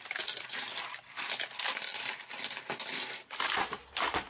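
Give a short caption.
Clear plastic blister packaging of a toy set being handled and pulled open by hand.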